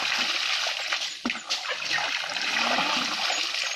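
Water scooped from a ditch with a bowl and poured over a small dog, splashing and trickling back into the water. There is a sharp knock about one and a half seconds in.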